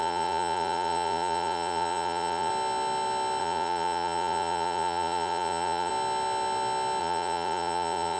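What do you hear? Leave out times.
Single electric motor and propeller of an E-Do Model SkyEye plane, picked up by its onboard camera: a loud, steady whine that holds one pitch throughout.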